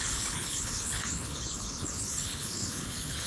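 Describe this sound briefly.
Aerosol spray paint can hissing in repeated bursts.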